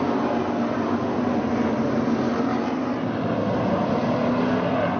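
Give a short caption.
Several WISSOTA street stock race cars, V8-powered sedans, running at racing speed together, a loud continuous engine drone that wavers slightly in pitch as the cars circulate.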